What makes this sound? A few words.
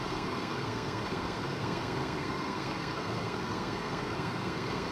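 gas torch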